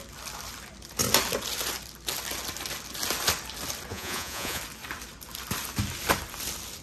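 Scissors cutting into a plastic bubble mailer, then the plastic mailer crinkling and rustling as it is pulled open and a plastic-wrapped kit is slid out, with sharp crackles about a second in and again about six seconds in.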